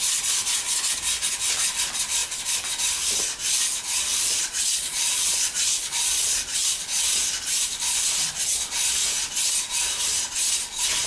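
A diamond sharpening stone scraped back and forth over the rusted cast-iron body of a hand plane in quick rasping strokes, about three a second, grinding the rust off the metal.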